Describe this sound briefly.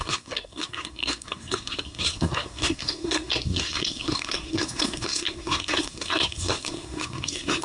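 Close-miked chewing of spicy stir-fried cuttlefish: a dense run of wet mouth clicks and chewing, with the occasional scrape and tap of the utensils on the hot plate.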